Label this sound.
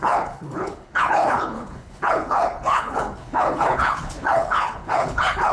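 dog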